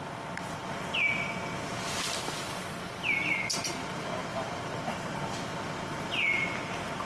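Short, high-pitched animal calls, each dropping in pitch and then holding for a moment, heard about four times (two close together near the middle), over a faint steady background hum, with a few sharp clicks.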